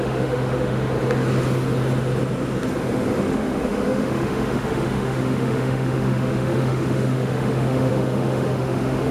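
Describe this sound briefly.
Walk-in cooler refrigeration unit running.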